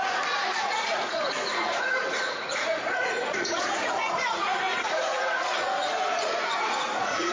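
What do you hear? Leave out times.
Sounds of a basketball game in a gymnasium: a basketball bouncing on the hardwood floor, with many short squeaks and calls from sneakers, players and spectators overlapping throughout.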